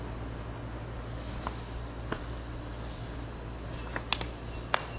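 Steady low hum of a quiet room, with a few light, sharp clicks and taps scattered through it; the sharpest comes about five seconds in.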